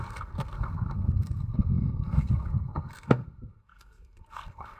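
Wind and water noise aboard a small outrigger fishing boat on open sea, a steady rumble, with a few sharp knocks, the loudest about three seconds in.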